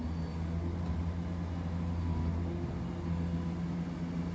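Heavy diesel engines of a Liebherr 944 crawler excavator and a MAN dump truck running with a steady low drone while the excavator works.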